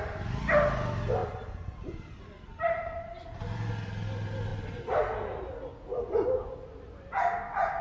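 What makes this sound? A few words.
dog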